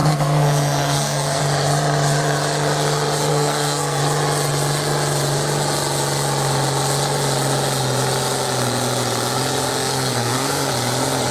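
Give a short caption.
Ursus pulling tractor's diesel engine running flat out under heavy load as it drags the weight-transfer sled down the track on a full pull.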